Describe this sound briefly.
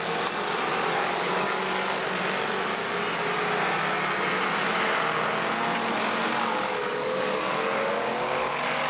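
A field of street stock race cars running hard in a heat race, several engines at once, their notes overlapping and rising and falling as the cars go through the turns.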